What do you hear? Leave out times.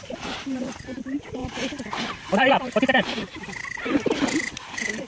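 Voices of a group outdoors.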